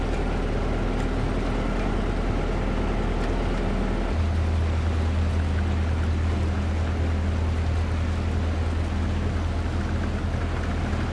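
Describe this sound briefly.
A motor engine running steadily with a low hum.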